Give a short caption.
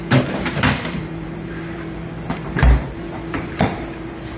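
Refrigerator being loaded: four knocks and thumps as items are set on its shelves and door bins and the door is handled.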